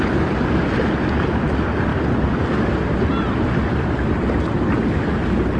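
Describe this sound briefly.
Steady harbour ambience of wind and water noise.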